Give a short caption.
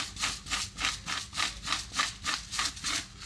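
A pepper mill grinding black pepper.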